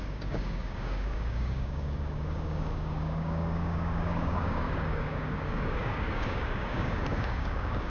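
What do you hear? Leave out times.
Road traffic heard from a moving bicycle.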